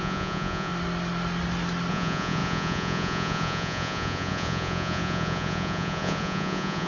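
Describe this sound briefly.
An engine idling, a steady even hum that holds the same pitch throughout.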